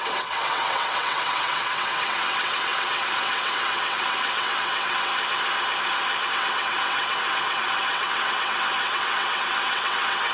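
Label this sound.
model locomotive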